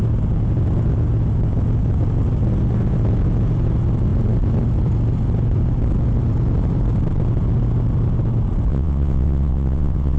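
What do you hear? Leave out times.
Motorcycle under way at a steady road speed: a continuous low engine hum under a heavy rush of wind and road noise, heard through a helmet-mounted camera's microphone. The engine note shifts slightly a couple of times.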